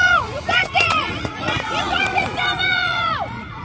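Several people shouting at a soccer match, voices overlapping, with a long drawn-out shout at the start and another near the end.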